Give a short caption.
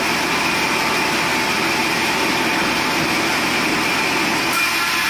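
Sawmill band saw running steadily while a long plank is guided along its table: a constant machine noise with a steady high tone that holds at one level throughout.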